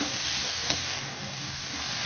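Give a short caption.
Shredded bamboo shoots and shrimp sizzling in a hot pan as they are sautéed and stirred.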